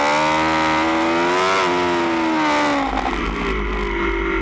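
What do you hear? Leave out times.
2016 Aprilia Tuono V4 1100 Factory's V4 engine, through a baffled Austin Racing GP1R end can, heard onboard at track speed. It pulls through the gears with the pitch climbing and dropping sharply at each change.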